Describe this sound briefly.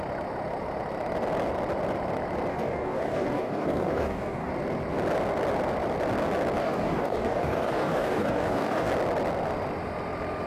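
Sodi RT8 kart's four-stroke engine running hard on a flying lap, heard from onboard.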